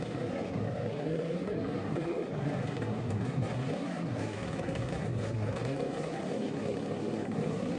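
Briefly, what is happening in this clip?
Pickup truck engines revving hard as the trucks churn through deep mud, the pitch climbing and dropping as the throttle is worked, one truck after another.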